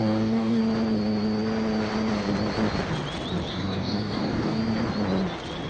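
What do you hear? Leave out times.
X550AIOP multicopter's motors and propellers heard from its onboard keychain camera.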